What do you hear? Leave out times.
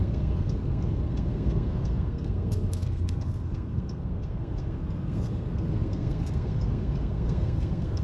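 Steady low rumble of wind and road noise heard from inside a vehicle driving on the highway in gusty high winds, with a faint, even ticking.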